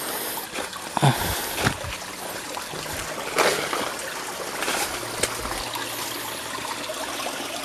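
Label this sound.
stream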